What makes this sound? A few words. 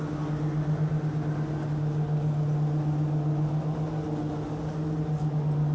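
train horn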